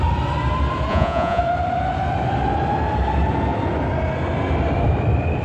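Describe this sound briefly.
Alstom Metropolis metro train heard from inside the car as it pulls away and accelerates: the traction motors' whine climbs through a series of stepped, rising tones over a steady rumble of wheels on rail.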